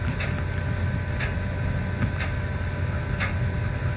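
Stylus tips tapping a touchscreen as dots are drawn: faint, evenly paced ticks about once a second, over a steady electrical hum.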